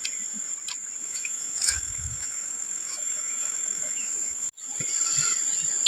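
Steady high-pitched buzz of insects, crickets or cicadas, with a few faint clicks and a soft low thump about one and a half seconds in. The sound drops out for an instant about four and a half seconds in.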